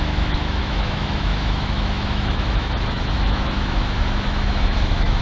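Steady low rumbling background noise with a faint hum and no distinct events, as picked up by a trail camera's microphone in woodland. It drops out briefly near the end.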